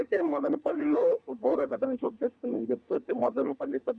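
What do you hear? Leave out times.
Speech only: a news reader narrating the bulletin in Telugu, speaking without a break.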